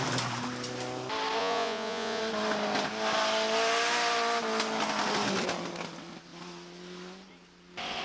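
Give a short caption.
Rally cars at speed on a gravel stage, one after another: engines revving hard and changing pitch as each car passes, over tyre and gravel noise.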